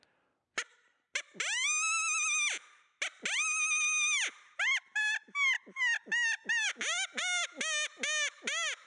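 Open-reed predator call (Knight & Hale Rogue Warrior) blown as a coyote howl: two long howls that rise and fall, then a quick run of over a dozen short yips that step down in pitch.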